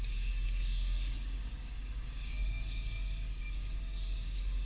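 Deutz DX 4.70 tractor's air-cooled diesel engine running steadily while pulling a slurry tanker, heard from inside the cab, with a steady high hiss above the deep engine rumble.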